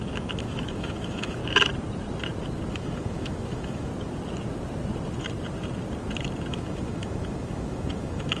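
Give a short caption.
A mating pair of small longhorn beetles (hosotora-kamikiri) making scratchy ticks and clicks as they move on a branch, recorded very close.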